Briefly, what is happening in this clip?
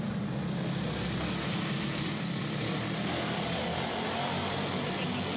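Several go-kart engines running together, a steady drone echoing in a large indoor arena.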